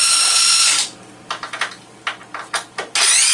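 Cordless drill/driver backing out the bolts that hold the old over-the-range microwave up to the cabinet: a steady whine for about a second, then a few clicks and knocks, then a second short whine whose pitch wavers as the speed changes near the end.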